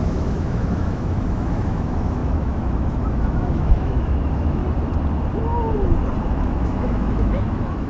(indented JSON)
{
  "title": "Nevskij Prospect, San Pietroburgo, Russia - Walking in Nevskij Prospect",
  "date": "2016-07-26 17:05:00",
  "description": "Binaural recordings. I suggest to listen with headphones and to turn up the volume.\nWalking through Prospect Nevskij, the very heart of St Petersburg.\nRecordings made with a Tascam DR-05 / by Lorenzo Minneci",
  "latitude": "59.94",
  "longitude": "30.31",
  "altitude": "22",
  "timezone": "Europe/Moscow"
}